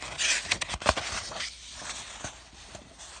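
Paper page of a picture book being turned, a rustle with a few sharp knocks from the book and phone being handled, loudest between about a half and one and a half seconds in, then dying away.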